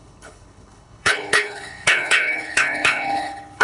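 A flat piece of scrap car metal, held up free, is struck about seven times at an uneven pace, starting about a second in. Each strike rings on with a clear pitched tone: junk metal being tried out as a percussion instrument.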